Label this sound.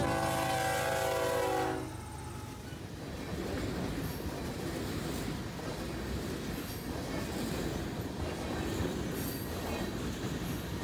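freight train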